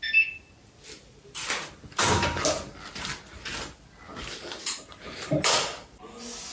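A washing machine's control panel beeps once as a button is pressed. Then come two loud knocks about three seconds apart, with rustling between them, and a steady low hiss starts near the end.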